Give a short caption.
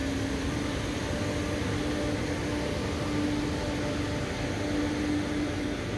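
Steady industrial drone of cement plant machinery: a constant hum with a few fixed tones over a wide rumble.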